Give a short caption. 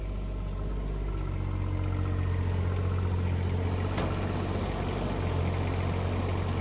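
Diesel engines running steadily: an Iveco tipper truck idling as it tips a load of soil.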